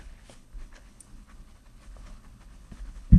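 Pen scratching on paper while writing notes on the back of an envelope, then a couple of low thumps near the end.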